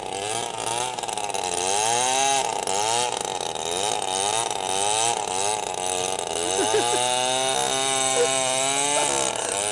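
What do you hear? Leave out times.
Two-stroke gas string trimmer with a homemade straight-pipe exhaust, running loud and being revved up and down over and over as it clears snow.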